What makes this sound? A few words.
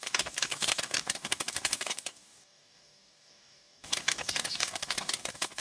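clicking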